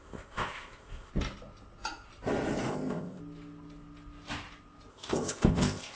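Hard household objects being knocked and set down, a string of separate knocks and clatters. One knock about two seconds in leaves a ringing tone that fades over about a second and a half, and a quick run of clatters comes near the end.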